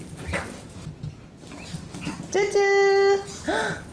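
Small pet dogs whimpering: after a quiet start, one long, steady, high whine near the end, then short rising-and-falling whimpers.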